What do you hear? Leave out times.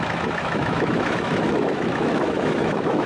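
Kubota L4310 compact tractor's four-cylinder diesel engine running steadily as the tractor moves off slowly.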